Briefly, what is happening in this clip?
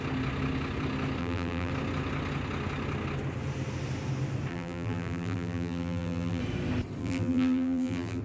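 Sumitomo SH-300 excavator's diesel engine and hydraulics running under load, with a humming tone that comes and goes as the boom and bucket work.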